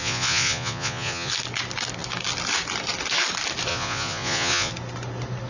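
A trading card pack's wrapper being torn open and crinkled by hand: a run of sharp, irregular crackles that stops about four and a half seconds in.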